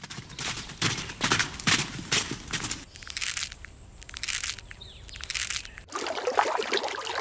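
Zebra hooves crunching on dry gravel as the animals walk, about two to three steps a second. After a cut near three seconds there is a quieter stretch of scattered faint crunches and clicks. From about six seconds in, a dense wash of water sound continues.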